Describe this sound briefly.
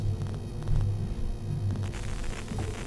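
Cotton cloth being handled and shaken out close to the microphone, over a low throbbing hum.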